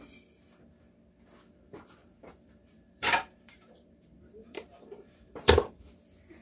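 A white plastic spoon knocking and scraping against a bowl as crema is spooned out onto a tortilla: a few scattered light clicks, with two louder knocks, the loudest near the end.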